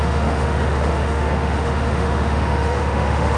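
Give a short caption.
Interior of a 1992 Stewart & Stevenson Apollo T-40 transit bus at steady freeway speed: its Detroit Diesel Series 50 inline-four diesel and drivetrain droning with a strong low hum, mixed with road and tyre noise, unchanging throughout.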